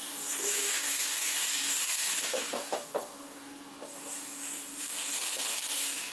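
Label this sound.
electric drill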